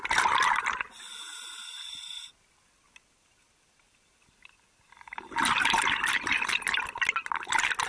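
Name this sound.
scuba regulator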